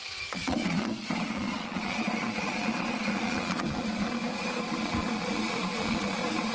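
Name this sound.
cordless drill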